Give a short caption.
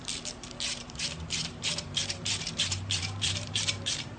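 Small socket ratchet clicking in quick runs of clicks with short pauses, as it turns nuts on the bolts of a stainless-steel grappling hook.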